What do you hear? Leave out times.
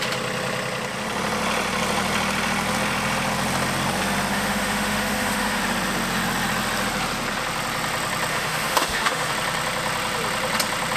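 RK 37 compact tractor's diesel engine running, its pitch falling and rising as the front-loader grapple carries a heavy red oak log onto the pile.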